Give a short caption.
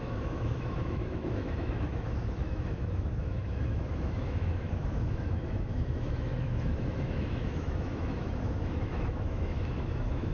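CSX double-stack intermodal freight train rolling past close by: a steady loud rumble and clatter of its steel wheels on the rails, with faint thin wheel squeals now and then.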